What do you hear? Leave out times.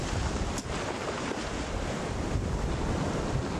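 Sea waves breaking and washing in, a continuous rushing noise.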